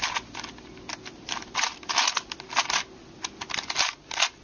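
Crazy 3x3x3 Plus Venus puzzle cube being turned by hand through a quick series of layer and slice turns, each turn a short clicking rattle of plastic pieces.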